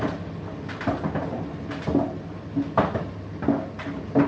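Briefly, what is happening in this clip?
Indesit IDC8T3 condenser tumble dryer running, a steady motor hum under irregular knocks as the load tumbles and strikes the drum.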